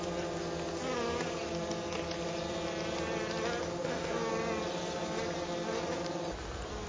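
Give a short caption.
Minnesota Hygienic honey bees buzzing close by, a steady hum of wings.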